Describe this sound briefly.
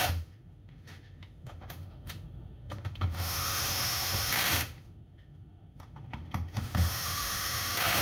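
Cordless power driver running in about six short bursts, driving the long screws back into the Xbox Series X's metal chassis. Its whine rises as it spins up, and each run ends in a brief louder spike.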